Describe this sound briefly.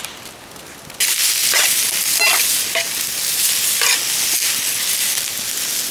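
Mushrooms and beaten egg sizzling in a metal frying pan over a campfire, with a fork scraping and clicking against the pan as the eggs are scrambled.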